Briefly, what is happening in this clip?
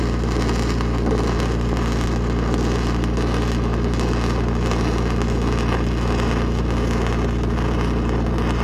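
Stick welding arc from a 5/32 E8010 cellulosic rod burning with a steady crackle and hiss.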